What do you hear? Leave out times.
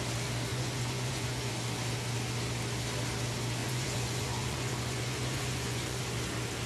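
Steady low hum with an even hiss from aquarium pumps and filtration running on a fish tank.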